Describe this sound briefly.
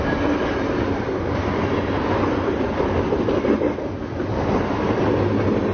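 Freight train of flatcars loaded with trash containers rolling past, its steel wheels running steadily on the rails.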